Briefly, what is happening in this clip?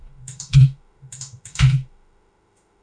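Computer keyboard keystrokes, including arrow keys and the spacebar, pressed in irregular clusters. Each press gives a short click with a dull low thud.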